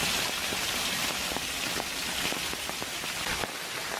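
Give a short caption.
Small rain-swollen waterfall pouring over a rock ledge and splashing onto the stones below.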